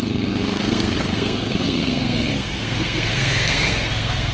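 Motorcycle engine running close by, a steady low hum whose pitch drops about halfway through.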